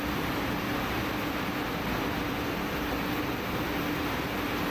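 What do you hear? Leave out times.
A sawmill line running: log chain conveyors and a PR Forta 630 twin-shaft circular-saw canter, its electric motors and blades turning, make a loud, steady mechanical din with a steady hum.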